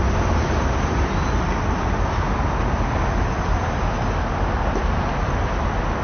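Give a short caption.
Steady low rumble of road traffic and a departing freight train, slowly fading.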